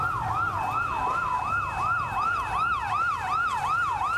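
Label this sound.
siren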